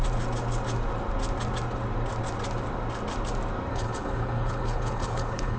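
Small brush scrubbing over a removed A14 CPU chip during cleaning: a run of quick, irregular scratchy ticks over a steady low hum, with one sharper tick near the end.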